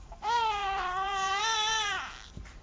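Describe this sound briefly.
Young infant crying in wailing bursts.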